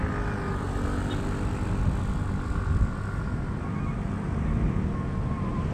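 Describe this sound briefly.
Steady road-traffic rumble from cars and motorcycles passing, with faint wavering engine tones.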